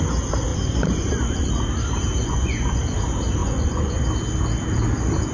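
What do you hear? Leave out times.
Steady, shrill chorus of tropical forest insects, several high trills and a pulsing call together, with a few faint bird chirps.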